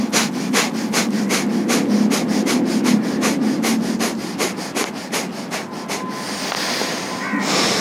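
Kapalbhati breathing: rapid, forceful nasal exhalations in an even rhythm of about three a second, at the fastest practice speed. They stop about six seconds in and give way to a longer, steadier breath.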